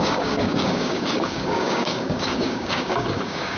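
Hand-stripping a miniature schnauzer's wire coat: faint, irregular scratchy plucks, about two a second, as the ready coat is pulled out and comes away easily.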